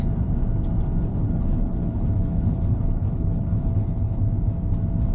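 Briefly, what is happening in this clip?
Inside the cabin of an Airbus A330 taxiing: a steady low rumble from the engines and rolling gear, with an even engine whine on top. A few faint clicks come through now and then.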